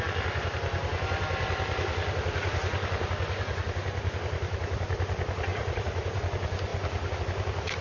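Distant diesel engine of an SM42 diesel-electric shunting locomotive running as it approaches, heard as a steady low, rapidly pulsing throb. A single sharp click about seven and a half seconds in.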